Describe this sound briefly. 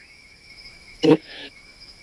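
Crickets trilling steadily in two high, unbroken tones.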